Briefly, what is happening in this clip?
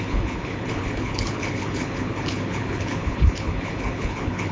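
Plastic mirror cube being turned by hand: irregular quick clicks and clacks as its layers turn, with a few dull knocks, over a steady room hum.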